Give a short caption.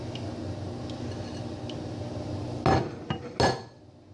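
A steady low hum with faint ticks.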